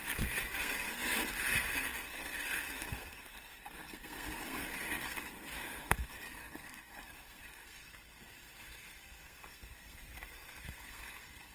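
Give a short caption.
Snowboard sliding and carving over packed, tracked-up snow: a rushing scrape that swells and fades several times with the turns, mixed with wind noise on the GoPro microphone and a few sharp knocks from the board chattering over bumps.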